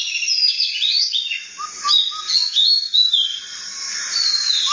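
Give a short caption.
Many songbirds chirping and whistling over one another in a dense, continuous chorus, with quick rising and falling notes.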